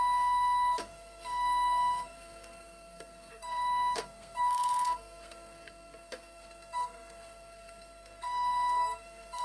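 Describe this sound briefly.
Model boat's electric drive motor and its speed controller, driven in short stick-controlled pulses.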